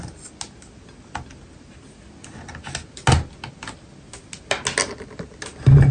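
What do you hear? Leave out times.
Hands handling a plastic toy potion bottle.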